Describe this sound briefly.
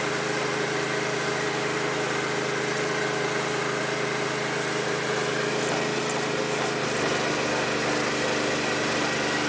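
Steady mechanical drone of a RamAir dryer-vent cleaning system running, its air-driven hose working inside a lint-filled dryer vent.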